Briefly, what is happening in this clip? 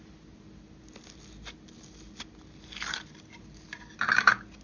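Glossy glitter slime being handled, stretched and pulled apart by hand.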